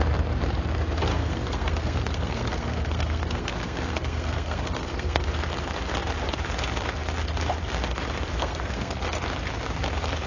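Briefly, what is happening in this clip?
Steady hiss of rain over a low rumble.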